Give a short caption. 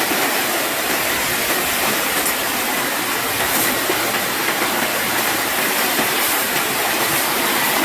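Fast-flowing, swollen river rushing over rapids.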